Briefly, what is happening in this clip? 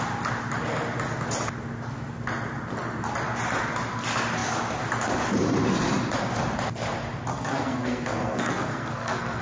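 Table tennis rally: the ball clicking back and forth off the rubber paddles and the table in a quick, irregular run of sharp taps, over a steady low hum.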